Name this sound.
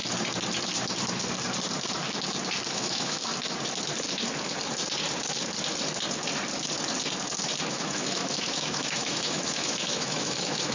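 dripping water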